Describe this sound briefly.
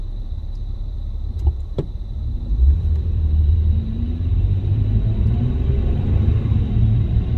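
Inside a car's cabin: engine and tyre rumble on a wet road.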